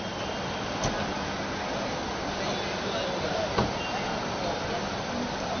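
Steady street background noise with traffic, broken by two sharp clicks. A man calls out "look" near the end.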